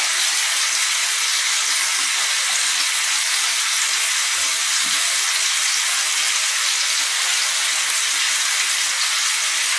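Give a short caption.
Meat sizzling steadily in a frying pan.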